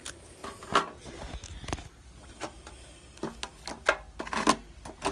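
Handling noises: scattered light clicks and knocks with soft rustling, as a metal tin of trading cards is handled and the phone is moved.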